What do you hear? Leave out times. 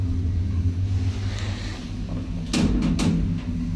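Otis elevator with a ReGen drive travelling upward: a steady low hum heard inside the moving car, with a few short sharp clicks along the way.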